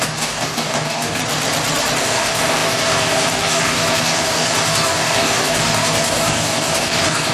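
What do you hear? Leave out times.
Multi-needle embroidery machine running a satin stitch around an applique: a loud, steady mechanical running sound.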